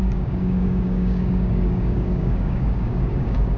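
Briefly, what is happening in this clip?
VW Golf 7.5 GTI TCR's turbocharged 2.0-litre four-cylinder engine under hard acceleration, heard from inside the cabin, with steady road and tyre rumble beneath.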